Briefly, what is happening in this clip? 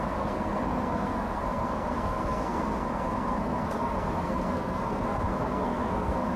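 Steady hum of a stationary 205 series electric train's onboard equipment, heard from the driver's cab, with a constant high-pitched whine over it. The train stands idle at the platform waiting for an oncoming train to pass.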